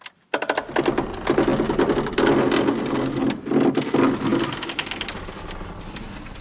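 A sudden loud burst of rapid rattling and knocking with a low rumble beneath, starting about half a second in. It is loudest for the next few seconds, then carries on more steadily.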